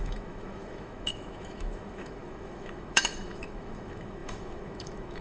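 Metal fork clinking and tapping against a plate while cutting a piece of soft semolina cake: a few sharp clicks, one ringing briefly about a second in and the loudest about three seconds in.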